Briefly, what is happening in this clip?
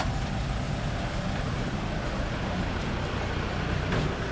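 4x4 off-road vehicle driving, its engine and running noise a steady low rumble.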